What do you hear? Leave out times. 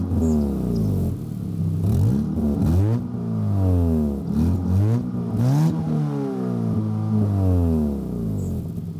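Ford Sierra 2.0 DOHC four-cylinder engine being revved over and over through a Remus aftermarket exhaust while the car is parked.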